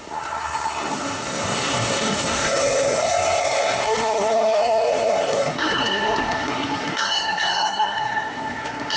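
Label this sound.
steam whistle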